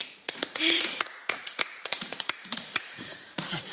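A quick, irregular run of sharp taps and clicks close to the microphone, with a couple of brief voice sounds, about a second in and near three seconds.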